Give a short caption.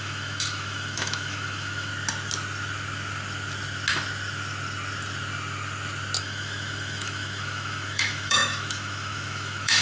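Metal spoon and fork tossing cuttlefish and water spinach in a glass bowl, clinking sharply and irregularly against the glass, over a steady low hum.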